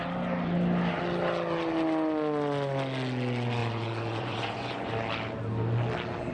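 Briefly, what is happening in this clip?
Extra 330 SC aerobatic race plane's piston engine and propeller running at high power during aerobatics.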